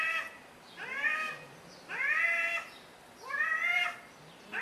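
Cat meowing over and over in a face-off with another cat: about five drawn-out meows, roughly one a second, each rising in pitch and then holding.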